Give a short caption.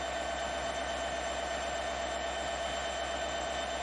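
Norfolk Southern EMD SD70ACe diesel locomotive.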